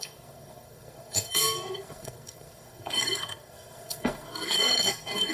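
Metal spoon clinking and scraping against a glass bowl of chopped greens. There are three sharp clinks, the loudest about one and a half seconds in with a short glassy ring, and between them stretches of scraping as the greens are stirred.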